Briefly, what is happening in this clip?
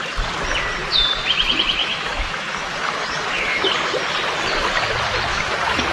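River water running over shallow riffles, a steady hiss.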